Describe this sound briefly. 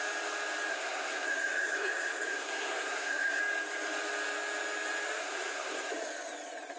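Electric drill in a drill-press stand running and boring a small hole through plywood.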